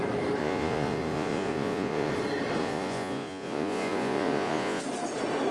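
Freight train of autorack cars rolling past close by: the steady, loud rumble and clatter of steel wheels on the rails.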